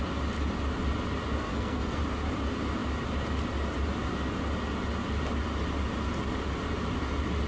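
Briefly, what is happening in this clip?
Steady low mechanical rumble with a hiss over it, unchanging throughout.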